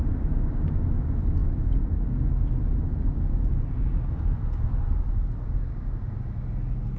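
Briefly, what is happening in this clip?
Car driving: steady low engine and road rumble.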